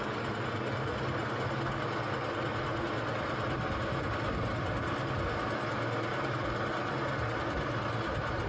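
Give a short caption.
Cincinnati Milacron PFT24 milling machine running without cutting: its three-phase motor and milling head give off a steady mechanical hum.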